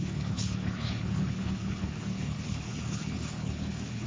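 A steady, low engine hum, like a motor vehicle running nearby, with a few short, sharp clicks in the first second and a half.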